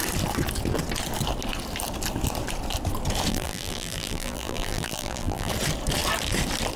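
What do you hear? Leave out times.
People chewing and biting mouthfuls of churmur, crushed crisp fried puri mixed with spiced potato, giving many irregular crisp crunches.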